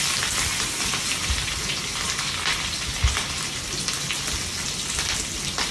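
Tadka sizzling in hot oil in a small pan: cumin and mustard seeds, grated ginger and green chillies frying with a steady hiss and a few clicks.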